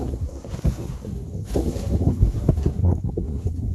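Irregular crunching and rustling of snow and dry grass being handled as a trap set is put back together, with low wind rumble on the microphone.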